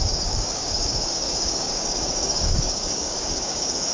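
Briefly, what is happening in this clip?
A steady, high insect chorus of summer crickets or cicadas, with occasional low bumps and rumbles.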